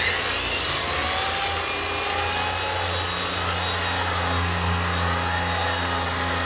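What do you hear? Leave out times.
Electric machine polisher running steadily on a car hood's paint.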